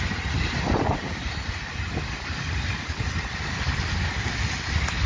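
Grain hopper wagons rolling past on the track: a steady rumble of wheels on rail, with a brief louder sound about a second in.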